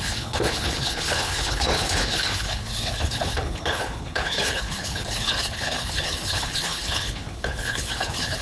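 Metal spoon stirring a butter and olive oil sauce in a stainless steel saucepan, knocking against the pan in irregular clicks, while the hot butter sizzles steadily over the gas flame.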